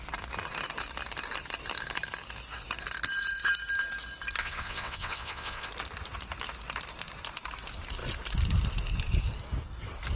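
Aerosol spray-paint can spraying onto a cinder-block wall: a continuous hiss with a fast rattling clicking from the mixing ball as the can is moved, and a brief thin whistle from the nozzle a few seconds in. A low rumble near the end.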